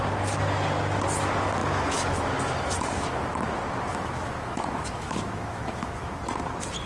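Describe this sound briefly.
Tennis ball hit against a practice wall again and again: sharp pops of the racket strikes.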